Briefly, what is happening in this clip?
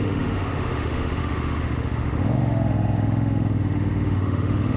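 Motorcycle engine running under way over steady wind noise.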